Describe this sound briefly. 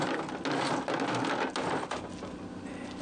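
Loose rocks and debris being scooped and stirred by hand in the bottom of a metal dishwasher tub: an irregular clatter of stones clinking and scraping against each other and the metal, with brief pauses.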